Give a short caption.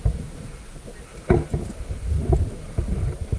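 Irregular thumps and knocks over a low rumble, coming unevenly throughout.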